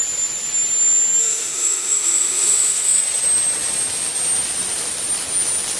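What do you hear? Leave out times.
Small aircraft gas-turbine generator, rated at 40,000 rpm, starting up.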